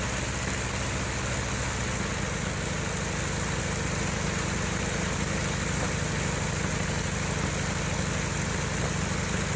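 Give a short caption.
Radial engine running on a test stand.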